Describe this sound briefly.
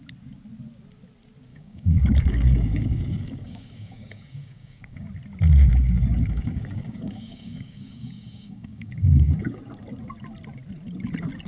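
A diver breathing through a scuba regulator underwater.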